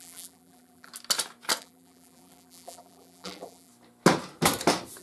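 Metal clicks and clanks of a Ruger Mini 30 rifle being taken apart by hand, its barreled action coming out of a folding stock. There are a few separate knocks, with the loudest cluster near the end.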